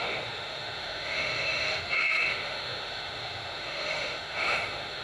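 A man breathing through his nose close to the microphone: two short sniffs, about two and a half seconds apart, the first louder.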